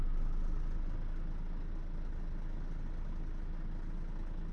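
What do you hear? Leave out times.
Scania CN94UB OmniCity city bus engine idling steadily.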